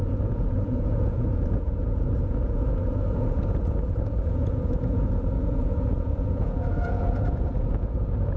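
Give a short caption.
Steady wind rumble on the microphone of a riding road cyclist's camera, with road and tyre noise underneath.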